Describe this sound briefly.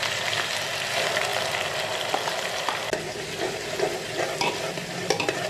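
Onion purée sizzling hard in hot oil with whole spices in an aluminium pressure cooker.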